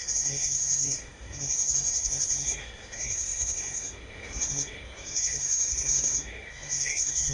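Crickets chirping at night: a high-pitched pulsed trill in six bursts of up to about a second each, with short gaps, over softer, lower, steadily repeating chirps.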